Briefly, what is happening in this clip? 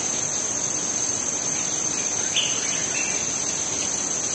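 Steady, high-pitched chorus of tropical forest insects, like crickets or cicadas, droning without a break.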